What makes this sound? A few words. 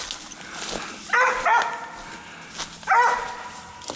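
dog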